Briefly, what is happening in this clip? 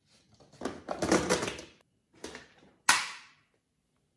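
Clear plastic storage box being knocked, pushed and tipped by cats on a laminate floor: a series of separate bursts of plastic clattering and scraping with pauses between them.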